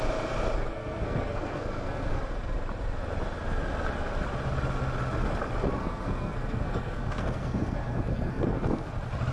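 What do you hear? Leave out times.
Kawasaki Versys 650's parallel-twin engine running at low speed, its note rising and falling as the throttle opens and closes.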